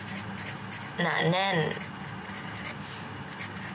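Felt-tip marker writing on paper: a run of quick, short scratchy strokes as words are written out.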